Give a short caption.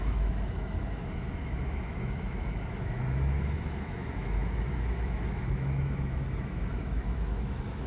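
Steady in-cabin rumble of a Jeep Wrangler JL driving along, with engine and tyre noise.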